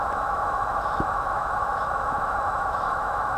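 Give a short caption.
Steady background hiss, even and unchanging, with no speech or distinct events.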